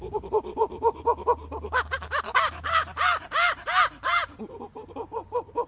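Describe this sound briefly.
Lar gibbon calling.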